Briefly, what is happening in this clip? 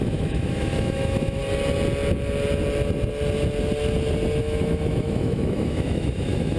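Small 50 cc two-stroke moped engine running steadily at cruising speed, its pitch drifting a little up and down, under heavy wind rumble on the microphone.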